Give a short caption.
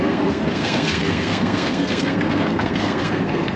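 A sailboat's inboard engine running steadily at low speed as boats come alongside to raft up, with wind on the microphone and people calling out.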